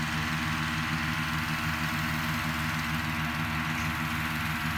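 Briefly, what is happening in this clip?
Petrol-engine inflator fan running steadily at one constant speed, blowing cold air into a hot-air balloon envelope during ground inflation.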